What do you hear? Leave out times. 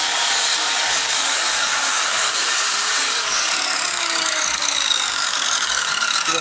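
PA SMS-190T electric slide miter saw running loud and cutting through a thick wooden deck floorboard.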